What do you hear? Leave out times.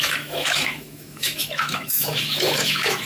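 A hand swirling and sloshing a watery spice marinade around a large metal pot, with irregular splashing and swishing.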